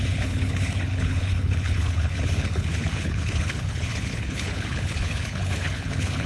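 Outdoor ambience: a steady low hum under an even hiss of wind on the microphone.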